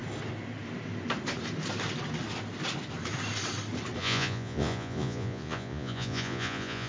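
Interior sound of a passenger train carriage rolling slowly through a station: a steady low rumble with irregular clicks, knocks and rattles from the wheels and the car's fittings.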